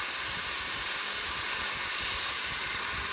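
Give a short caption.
Abrasive blasting hissing in a sandblast cabinet against an aluminium saw part.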